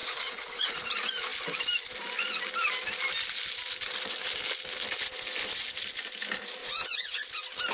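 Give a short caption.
Baking paper rustling and crinkling as a sheet is spread over a tray and its edges are folded and crimped by hand, with a few short squeaks.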